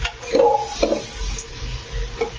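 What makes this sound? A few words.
frying food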